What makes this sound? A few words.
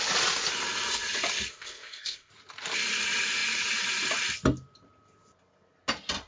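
kitchen tap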